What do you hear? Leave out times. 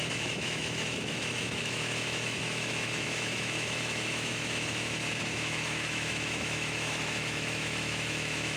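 A vehicle engine running at a constant speed, a loud, unchanging drone with no revving or pauses.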